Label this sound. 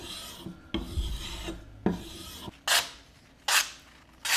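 knife sharpener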